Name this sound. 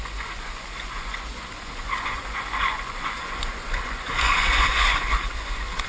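skis on snow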